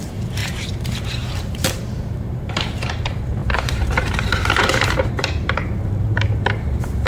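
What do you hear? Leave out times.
Sponges loaded with cleaning-powder paste being squeezed by hand.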